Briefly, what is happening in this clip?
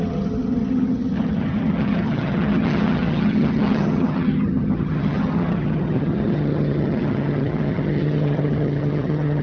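Inline-four sport-bike engine heard onboard while riding, holding steady revs with slow rises and falls in pitch as the throttle changes, over a steady rush of wind.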